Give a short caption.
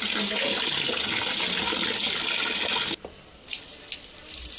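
Tap water running hard into a metal pot of rice while a hand stirs and rubs the grains.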